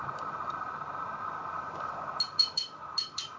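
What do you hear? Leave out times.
Sharp little metal clicks from a GeGe AP 3000 Euro lock cylinder being taken apart by hand, as its pins and springs are let out one chamber at a time.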